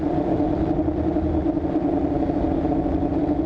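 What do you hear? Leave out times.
Six brushless motors and propellers of a DJI Flame Wheel F550 hexacopter, heard from the camera on the craft, humming steadily as it holds nearly still in the air.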